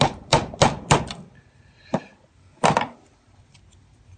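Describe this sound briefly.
Hammer blows on a small modern Model T coil capacitor's red case set on a steel anvil, cracking the case open.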